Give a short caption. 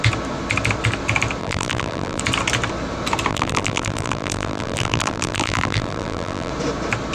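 Computer keyboard typing: quick runs of repeated key taps, as when stepping the cursor line by line with the same key.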